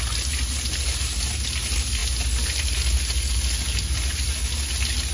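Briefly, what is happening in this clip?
Kitchen tap water running over a lobster tail held in the stream and splashing into a stainless steel sink, steady throughout, over a steady low rumble.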